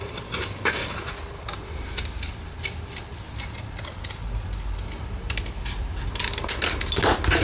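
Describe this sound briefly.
Small scissors snipping through white cardstock in many short cuts, working around the outline of a small heart, with the card rustling as it is turned.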